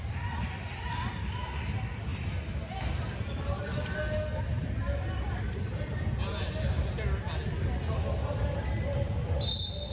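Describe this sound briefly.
Indoor volleyball play in a gym: the ball struck and hitting the hardwood floor again and again, with players and spectators shouting. Everything echoes in the hall over a steady low rumble.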